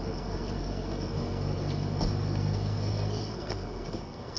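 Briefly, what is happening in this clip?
Ford pickup engine heard from inside the cab while driving with a five-speed manual.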